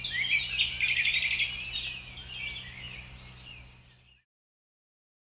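Songbirds chirping and singing, including a quick run of repeated notes, over a steady low hum. The sound fades out and stops near the end.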